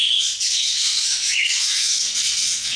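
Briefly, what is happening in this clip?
Cockatiel chicks in a nest box giving rapid, repeated begging calls that run on without a break.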